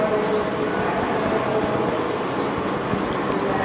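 Felt-tip marker writing on a whiteboard: a string of short, irregular scratching strokes as words are written out.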